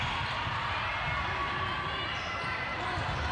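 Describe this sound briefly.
Basketball bouncing on a court during play, repeated low thuds over a steady hubbub of voices, with short high squeaks scattered throughout.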